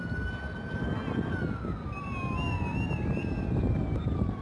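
Aerobatic display jet roaring past, its engine whine falling in pitch after about a second and a half.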